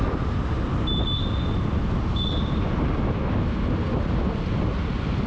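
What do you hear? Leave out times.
Wind buffeting the microphone of a moving motorbike on a wet road, over the steady rumble of the engine and road.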